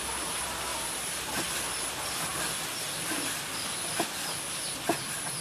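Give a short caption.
Meat cleaver chopping raw pork on a wooden cutting board.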